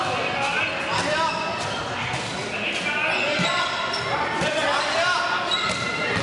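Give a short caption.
Indoor handball play in a large sports hall: the ball bouncing on the floor and being caught and passed, sneakers squeaking on the court, and players calling out, all with hall reverberation.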